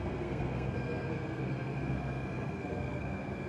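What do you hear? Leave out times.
Delhi Metro train moving along an underground platform: a loud, steady rumble of wheels and car body with a thin, steady high whine over it.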